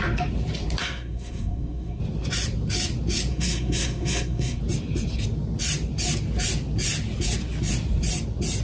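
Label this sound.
marker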